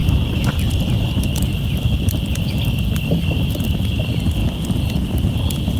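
Wood campfire burning, crackling with scattered snaps and one sharp pop a little over two seconds in. A steady high-pitched trill carries in the background throughout.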